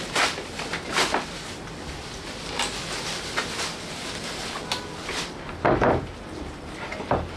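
Irregular knocks and clatters of objects being handled, a string of separate hits with the heaviest, deepest one about six seconds in.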